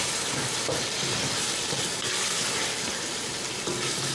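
Ground meat with chopped onion, tomato and garlic sizzling as it fries in a pot, stirred with a wooden spoon that knocks against the pot a couple of times.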